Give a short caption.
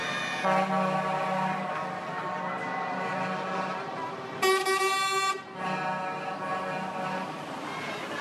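Horns of passing lorries sounding several times over the steady run of their engines.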